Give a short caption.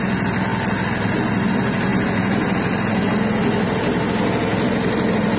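Soybean skin-peeling (dehulling) machine for wet tempeh soybeans running, its motor giving a loud, steady drone.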